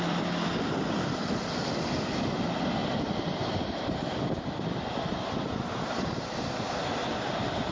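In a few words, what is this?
jet engine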